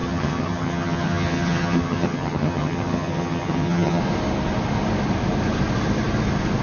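Engine and road noise of an old manual-transmission truck heard from inside the cab while it drives along at a steady pace.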